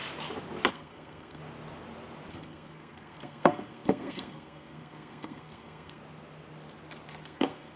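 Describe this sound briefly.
Hands working loose moss onto a wire wreath frame on kraft paper: sparse soft rustles, paper crinkles and small clicks.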